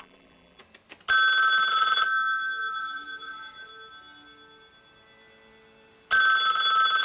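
ITT 500-type rotary telephone's electromechanical ringer on its loud setting, the clapper striking both gongs for a multi-tone ring. It rings twice, each ring about a second of rapid striking, about five seconds apart, and each rings on and fades slowly after the striking stops.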